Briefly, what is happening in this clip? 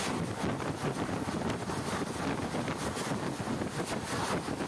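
Wind buffeting the microphone at the open door of a passenger train at speed, over the steady rumble of the coach running on the rails.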